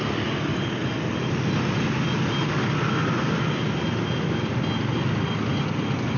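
Steady road traffic noise: motor scooters passing close by and a large speaker-laden truck moving slowly, a continuous engine din with a low hum.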